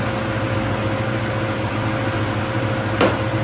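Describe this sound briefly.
Steady low mechanical hum.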